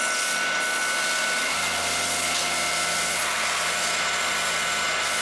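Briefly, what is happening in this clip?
Automatic lathe running while it turns pickup screws and slugs under a flood of cutting oil: a steady mechanical whir with a few steady whining tones.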